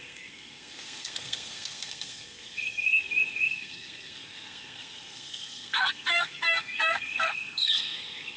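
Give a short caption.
A wild turkey yelping.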